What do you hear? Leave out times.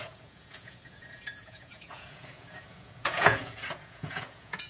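Dishes and cutlery clattering in a kitchen sink as they are washed by hand.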